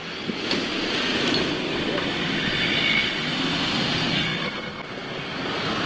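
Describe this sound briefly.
Off-road 4x4 vehicle running under load.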